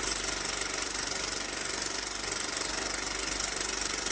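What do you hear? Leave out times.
A machine running steadily with a fast, even rattle, unchanging throughout.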